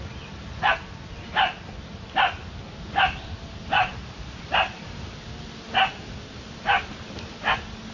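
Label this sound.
dog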